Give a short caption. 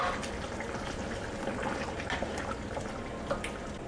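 Wooden spatula stirring chicken pieces in a simmering yogurt gravy in a stainless-steel pot, with a few sharp knocks of the spatula against the pot.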